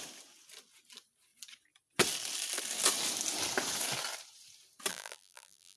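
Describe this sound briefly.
Coconut palm fronds being hacked off with a bolo and crashing down.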